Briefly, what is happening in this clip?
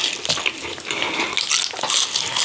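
Two people chewing and biting fried fast food, chicken nuggets and french fries, close to the microphone. The crunching and chewing is dense and irregular.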